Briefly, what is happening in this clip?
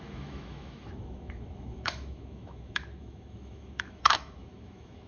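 A black wire fruit basket set down on a wooden table with a clunk.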